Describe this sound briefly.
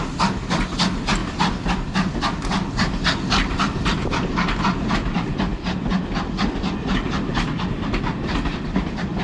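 GWR Modified Hall class 4-6-0 No. 6990 Witherslack Hall pulling away with its train.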